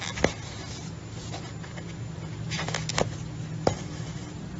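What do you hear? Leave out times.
Cross-stitch needle and floss being pulled through aida fabric: soft scratchy pulls with a few light ticks, over a low steady hum.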